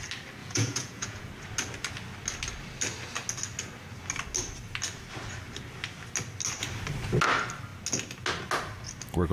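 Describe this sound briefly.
Poker chips clicking and clacking in quick, irregular runs as players stack, shuffle and push them across the table.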